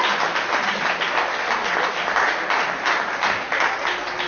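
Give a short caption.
Audience applauding, the clapping slowly dying away.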